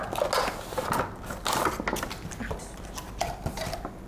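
Cardboard box and clear plastic tray of a webcam's packaging being opened and handled: irregular rustling, crinkling and light clicks, busiest in the first two seconds.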